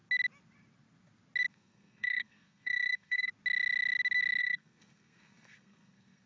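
Metal detector beeping a high tone of one fixed pitch: five short beeps, then a held tone for about a second, as it sounds off on a metal target in the dug soil plug.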